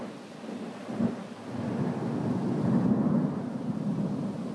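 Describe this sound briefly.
Steady hiss of a torrential downpour.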